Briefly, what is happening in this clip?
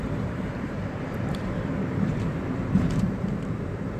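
Car driving, heard from inside the cabin: a steady engine and road rumble.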